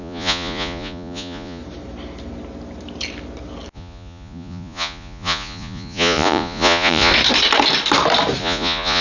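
A few sharp pops over a steady low hum, then a dense run of fast plastic clacking from a Rubik's cube being twisted quickly over the last three seconds.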